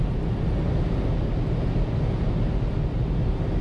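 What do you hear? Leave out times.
Alfa Romeo Giulia Quadrifoglio with its 2.9-litre twin-turbo V6 running at steady Autobahn speed: loud, even engine, tyre and wind noise with no changes in pace.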